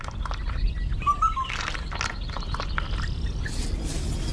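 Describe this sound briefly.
Wet cement mix poured in small amounts and splattering into a mold, with many short clicks and knocks of handling and a few short chirps in the background.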